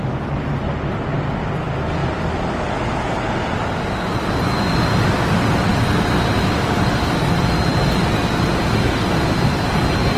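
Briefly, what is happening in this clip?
Ride noise of an electric monorail train.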